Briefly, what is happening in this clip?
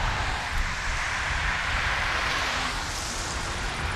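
Road traffic.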